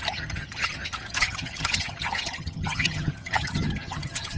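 Water sloshing and splashing in a steel bowl as hands rub and wash raw oxtail pieces, with many small irregular splashes and drips.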